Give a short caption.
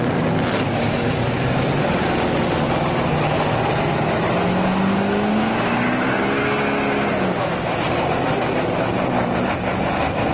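Pickup truck engines revving under load while driving through deep mud, the pitch rising and falling with the throttle.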